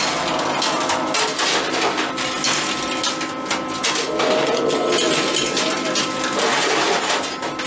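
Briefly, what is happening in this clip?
Coins fed in quick succession into an arcade coin pusher, clinking and clattering as they drop through the machine onto the coin-covered playfield, over a steady din of arcade machines.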